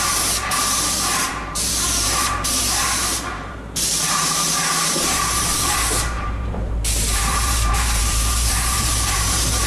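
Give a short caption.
Airless paint sprayer at about 1400 PSI with a 310 fine-finish tip spraying primer and undercoat: short hissing bursts, over and over, as the trigger is pulled and released along each spindle. A steady low hum runs underneath.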